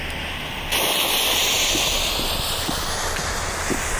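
The fuse of a firework battery (a Lesli Three Stage Trouble) is lit: a sudden hiss starts about a second in and keeps going, with light crackling as the fuse burns down.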